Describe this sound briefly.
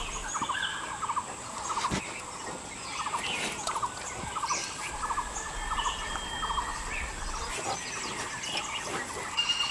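Forest birds chirping and calling.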